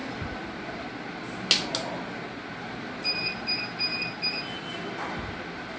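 Steady background rumble and hiss, with a sharp click just under one and a half seconds in and then four short, evenly spaced high beeps.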